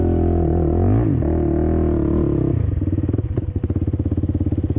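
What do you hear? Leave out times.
Single-cylinder sport ATV engine under way on a sandy trail, revving up and down several times with the throttle as the quad rattles over rough ground.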